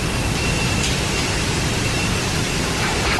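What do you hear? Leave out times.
Steady rushing of wind and churned sea water along a cruise ship's open deck as the ship moves.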